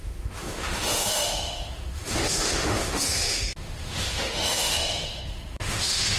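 A karateka's forceful, hissing breaths while performing a kata, about four of them, each a surge of breath noise.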